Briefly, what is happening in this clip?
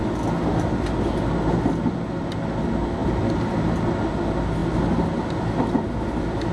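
JR Kyushu 415 series electric multiple unit running along the line, heard from inside the train at the front cab. It makes a steady rumble of wheels on rail with a steady low hum and a few faint clicks.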